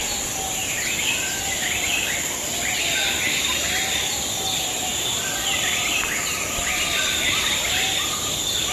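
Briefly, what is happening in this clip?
Forest ambience: a steady high-pitched insect drone under many birds chirping and calling.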